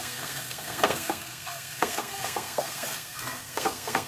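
Wooden spatula stirring fenugreek-leaf sabzi in a kadhai, mixing it: irregular scrapes and taps against the pan over a steady sizzle of frying.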